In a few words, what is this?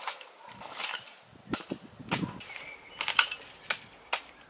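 hoe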